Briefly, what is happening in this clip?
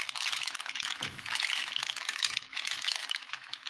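Clams in their shells clattering and clicking against each other and the pan as a spatula stirs them, over a steady sizzle.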